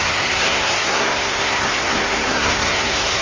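Oil and teriyaki sauce sizzling steadily in a hot skillet around fried salmon bites.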